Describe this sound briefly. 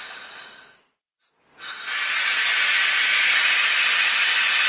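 Steam hissing from a steam locomotive.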